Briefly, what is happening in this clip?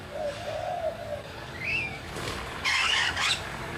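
Birds calling.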